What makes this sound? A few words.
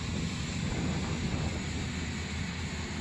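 truck engine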